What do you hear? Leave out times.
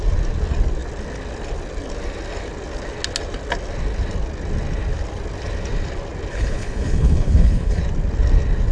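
Wind buffeting the microphone and road rumble from a bicycle being ridden, a low uneven rumble that swells and eases, with a couple of brief sharp clicks.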